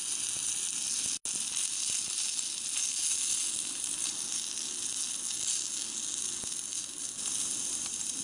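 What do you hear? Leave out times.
Shrimp and vegetables sizzling in butter in a tiny miniature saucepan, with a loud, even hiss.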